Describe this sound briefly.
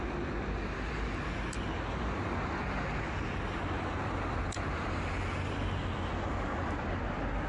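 Steady traffic noise from passing cars, swelling and fading. A few sharp clicks stand out, from the folding knife being handled.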